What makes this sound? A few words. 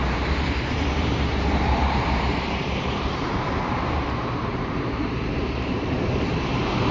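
vehicle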